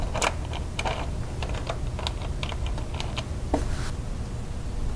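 Light, irregular clicks and taps of small HO scale model cabooses being pushed by hand along the track, wheels and couplers clicking on the rails, over a faint low hum.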